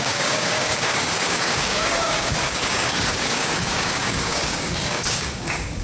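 Audience applauding, a dense clapping that thins out to a few last claps near the end.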